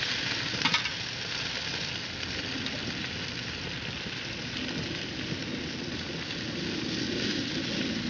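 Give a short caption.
Hoisin-basted turkey breast tenderloins sizzling on a hot grill grate, a steady hiss with a few sharp pops and clicks.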